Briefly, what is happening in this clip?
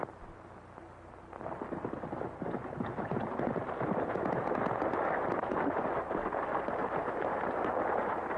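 Horses galloping: a rapid patter of hooves on hard, dry ground.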